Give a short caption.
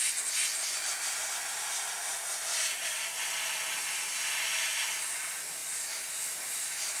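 An airbrush spraying paint.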